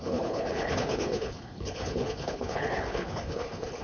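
A Prismacolor Premier colored pencil scribbling a swatch onto sketchbook paper: a faint, soft scratching in two spells, with a short break about one and a half seconds in.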